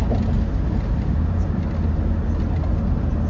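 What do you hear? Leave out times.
Steady low rumble of a car driving at highway speed, heard from inside the cabin: tyre and engine noise, with a faint tap now and then.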